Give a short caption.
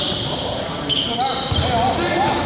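Basketball being dribbled and bounced on a hardwood gym floor, the thuds echoing in a large hall, with players' voices calling out and occasional high sneaker squeaks.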